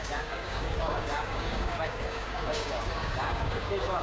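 A man's voice through the hall's microphone and loudspeakers, in short phrases, over a steady low rumble.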